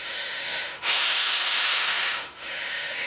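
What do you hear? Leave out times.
A large inflatable beach ball being blown up by mouth.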